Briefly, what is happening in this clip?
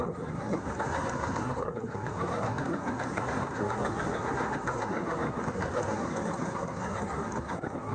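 John Deere 8640 tractor's 10.1 L six-cylinder diesel engine idling steadily.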